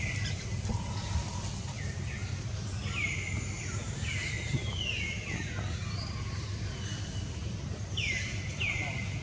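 Short high-pitched animal calls, heard about six times, each sliding down in pitch and then holding level, over a steady low rumble of outdoor background noise.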